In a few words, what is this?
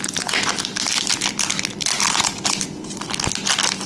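foil wrapper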